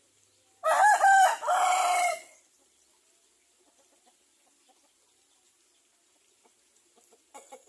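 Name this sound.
rooster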